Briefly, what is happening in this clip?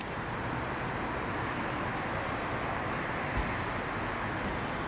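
Class 37 diesel locomotive's English Electric V12 engine droning steadily as it approaches, slowly growing louder.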